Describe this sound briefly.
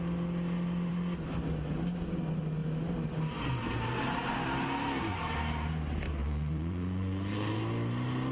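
Abarth 500 Trofeo race car's turbocharged four-cylinder engine heard from inside the cockpit at racing speed.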